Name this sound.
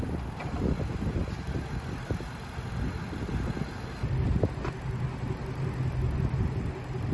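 car engine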